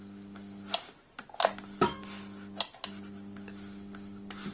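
Proxxon Thermocut hot-wire cutter humming low and steady as its wire heats, while short cuts are made into Styrodur foam. The hum cuts out briefly twice, with a few sharp clicks around the breaks.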